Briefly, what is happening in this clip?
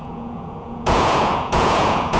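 A string of pistol shots in an indoor range, echoing off the hall.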